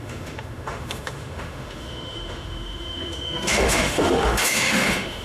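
A signal lever being pulled over in a mechanical signal-box lever frame: a loud rattling clatter of metal about three and a half seconds in, lasting about a second and a half, after a few light clicks.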